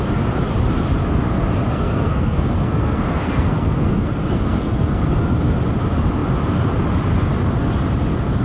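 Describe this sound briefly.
Boeing 737-800's CFM56-7B jet engines running: a steady, unbroken rumble with a faint steady whine over it.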